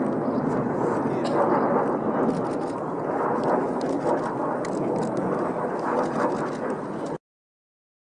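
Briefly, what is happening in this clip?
Jet noise from Blue Impulse Kawasaki T-4 jets flying aerobatics overhead: a loud, steady rush that holds without clear rises or falls.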